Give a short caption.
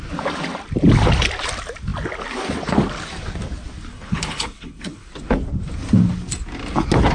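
Irregular knocks, clicks and rustling of gear being handled aboard a small boat, with no motor running.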